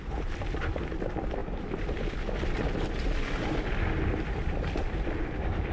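Wind rumbling hard on the microphone of a moving electric scooter, over a steady rush of the MS Energy X10's tyres rolling across dry leaves on a dirt path.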